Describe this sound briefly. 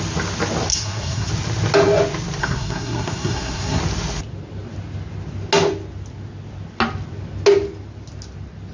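Water boiling in a pan while metal tongs clack against the pan rim and lift out pieces of boiled meat, a dozen or so sharp clacks.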